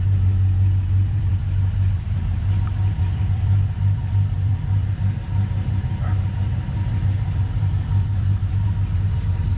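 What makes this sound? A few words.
truck engine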